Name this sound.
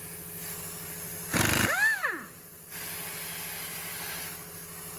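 impact wrench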